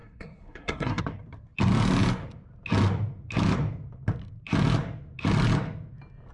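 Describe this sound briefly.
Power driver with a socket driving a large hex-head screw through an aluminium bracket into a corrugated metal roof.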